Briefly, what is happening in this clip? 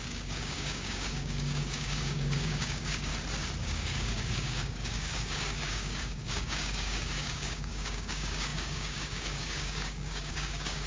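Disposable plastic food-prep gloves rustling and crinkling as hands knead and shape soft sweet potato dough, over a steady hiss and low hum.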